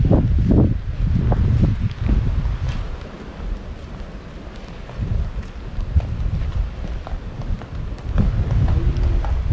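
Wind buffeting the microphone of a body-worn action camera, in gusts that ease off in the middle and pick up again near the end, with the walker's footsteps on the tiled promenade.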